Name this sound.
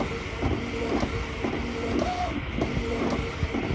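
printer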